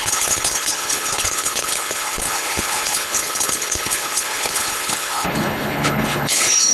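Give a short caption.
Scattered metal clinks and knocks as an electric motor is handled and fitted onto a welded steel frame.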